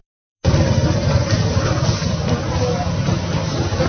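Steady low background rumble of outdoor ambient noise, broken by a brief gap of total silence just after the start.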